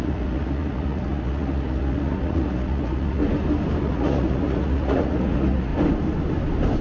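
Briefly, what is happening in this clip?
A JR Central 313-series electric local train running along the track, heard from aboard: a steady rumble and hum with frequent clicks from the wheels on the rails.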